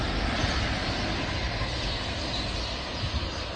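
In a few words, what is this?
ambience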